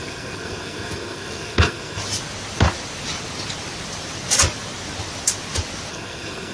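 A few faint, short taps and clicks as paper and card are handled and set down on a cutting mat, spread out over several seconds, with near silence between them.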